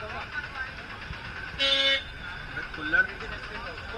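A vehicle horn gives one short toot about two seconds in, over faint background chatter.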